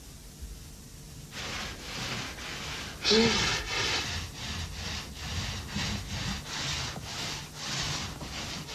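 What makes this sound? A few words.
paint roller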